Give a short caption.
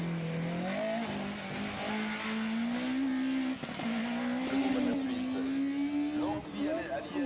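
Race-prepared Volkswagen Golf Mk1 engine revving hard through a cone slalom, its pitch climbing and dropping again and again as the driver lifts off and shifts gear. The sound breaks off abruptly a couple of times where the picture cuts.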